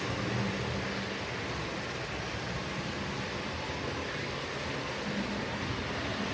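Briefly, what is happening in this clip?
Model trains running on a layout: a steady rolling noise of wheels on the track, with a faint low hum that comes and goes.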